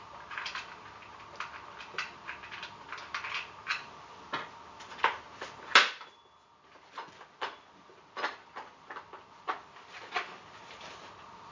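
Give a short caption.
Small plastic and metal clicks and knocks from handling a Baumr-AG SX25 top-handle chainsaw while its bar nuts and side cover are worked loose with a scrench.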